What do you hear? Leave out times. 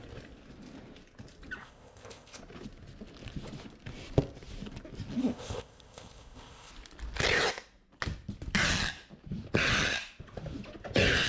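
Packing tape pulled off the roll in about ten loud ripping strips, short and long, with pauses and handling noise between, as a cardboard shipping box is taped shut.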